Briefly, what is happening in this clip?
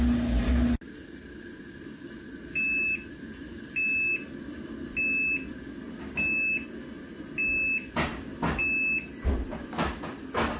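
Magic Chef portable washer draining through its hose into a sink: a steady hum under the rush of water pouring into the basin and down the drain.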